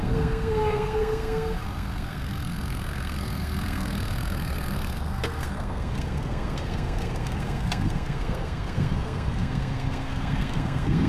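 Wind rushing over the microphone of a moving bicycle, with motor traffic going by.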